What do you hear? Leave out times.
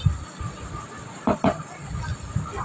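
Metal wire whisk knocking against the side of an enamel mixing bowl as flour is folded into cake batter.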